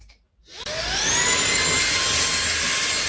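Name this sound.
vacuum cleaner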